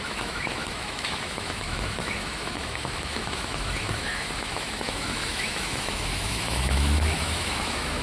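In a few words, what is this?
floodwater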